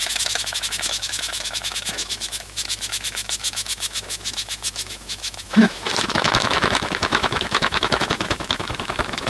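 Setting spray pumped from a small fine-mist bottle: rapid, repeated hissing spritzes, several a second. About six seconds in there is one brief, louder, lower sound, and the spritzing then goes on louder.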